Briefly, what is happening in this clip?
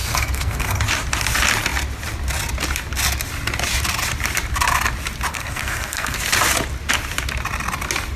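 Large tailor's shears cutting through dotted pattern paper along a side seam in a run of irregular snips, with the paper rustling against the cardboard.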